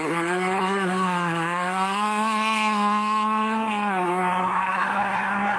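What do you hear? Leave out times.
Peugeot 205 race car's Mi16 16-valve four-cylinder engine revving hard around a tight circuit, its pitch repeatedly climbing and dropping through gear changes and braking for corners.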